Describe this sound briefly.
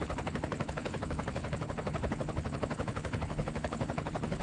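Silence.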